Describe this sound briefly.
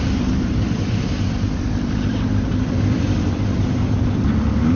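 Lamborghini Urus twin-turbo V8 running at low speed as the SUV pulls through.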